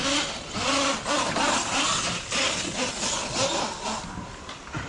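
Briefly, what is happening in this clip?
Large electric RC truck driving across dry grass and sandy dirt.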